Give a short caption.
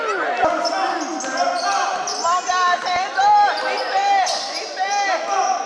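A basketball dribbled on a hardwood gym floor, with many short, high squeaks from players' sneakers as they run, cut and stop. The sound echoes in the large gym.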